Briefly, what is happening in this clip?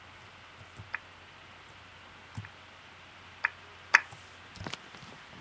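Hammer blows on construction work, heard from a few rooms away: about seven separate knocks at uneven spacing.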